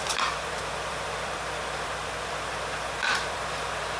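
Two short, sharp clicks about three seconds apart over a low, steady room hum.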